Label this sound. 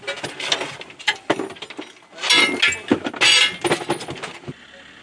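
machine gun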